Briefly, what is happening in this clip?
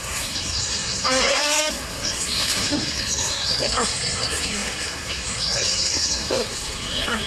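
Small birds chirping and calling now and then over a steady low background rumble.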